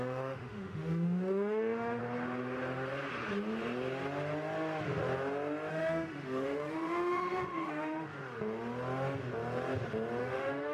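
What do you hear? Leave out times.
BMW engine revving hard up and down over and over while the rear tyres spin and squeal in a smoky drift.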